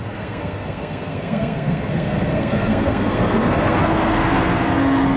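A class 642 Desiro diesel railcar running, its diesel engine sound growing steadily louder, with a steady whine coming up in the second half.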